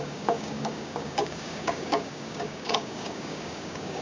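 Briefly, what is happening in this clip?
Scattered metallic clicks and ticks from an industrial sewing machine's needle, feed dog and rotary hook mechanism as it is turned slowly by hand.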